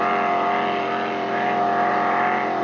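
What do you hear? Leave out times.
Racing boat engine running at speed, a loud multi-toned drone.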